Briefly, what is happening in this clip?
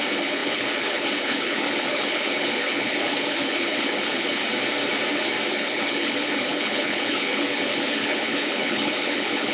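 Steady, even hiss with no distinct sounds standing out of it.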